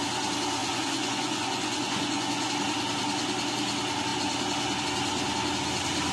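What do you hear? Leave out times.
Electric air compressor running with a steady hum.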